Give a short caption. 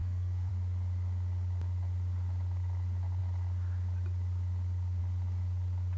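A loud, steady low hum that does not change, with a few faint clicks.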